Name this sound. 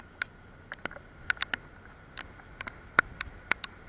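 clicks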